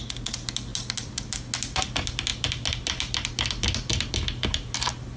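Long fingernails tapping quickly and irregularly on the embossed surface of a chest of drawers, a dense run of sharp clicks that stops about four and a half seconds in.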